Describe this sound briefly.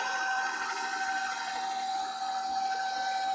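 Electric stand mixer running with a pasta roller attachment, a steady motor whine, as a sheet of fresh pasta dough is fed through the rollers to thin it.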